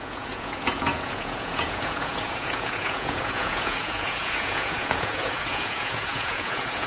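Chicken karahi gravy sizzling steadily in the pan over high heat while a slotted plastic spatula stirs it, with a few faint taps of the spatula.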